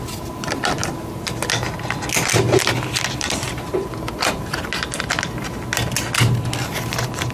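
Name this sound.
magnetic balls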